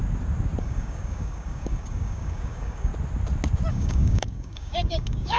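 Wind rumbling on the microphone, then a single sharp crack of a cricket bat striking the ball, followed by short shouted calls.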